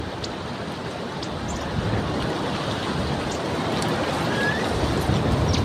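Rushing wind noise on the microphone, slowly growing louder, with a few faint, very short high chirps from small birds scattered through it.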